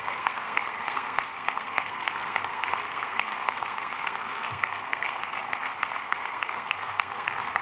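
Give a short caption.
A large audience applauding steadily for about half a minute.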